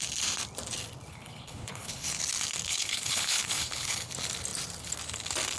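Brittle charcoal from a carbonized Swiss Cake Roll crumbling between fingertips: scattered small dry crackles and crunches, thickening into a denser crumbling about one and a half seconds in.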